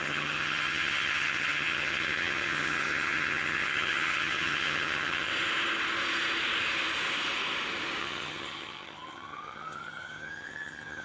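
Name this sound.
siren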